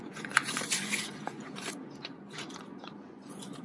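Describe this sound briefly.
Plastic banknotes and clear plastic binder envelopes rustling and crinkling as they are handled and the pocket pages are turned, with many small crackles and taps.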